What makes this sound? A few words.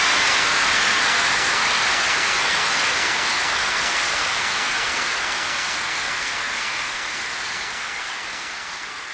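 applause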